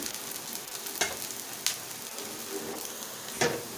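Dosa batter sizzling steadily on a hot tawa, with three short clicks, the loudest near the end.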